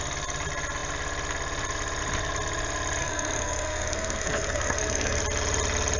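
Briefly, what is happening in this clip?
Jensen 75 toy steam engine running on steam.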